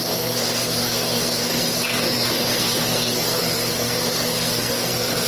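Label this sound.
faucet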